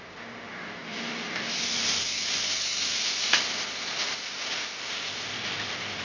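Kubota DC-70G combine harvesters working through ripe rice: a steady hissing rush over a faint low hum, swelling about a second in, with a sharp click a little past the middle.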